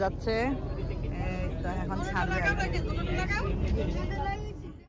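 People talking over the steady low rumble of a moving tour boat's engine. Both stop abruptly about five seconds in.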